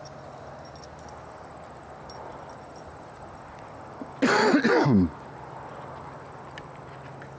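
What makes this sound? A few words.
cough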